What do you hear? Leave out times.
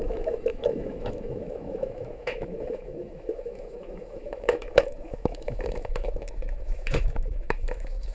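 Underwater pool sound picked up by an action camera in its waterproof housing.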